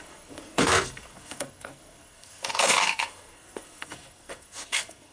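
Small metal parts clinking and rattling: a sharp clink about half a second in, a longer rattle around two and a half seconds in, then a few light ticks.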